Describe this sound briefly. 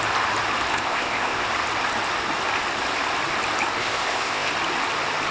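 Shallow river water running over stones and riffles: a faint, steady rushing.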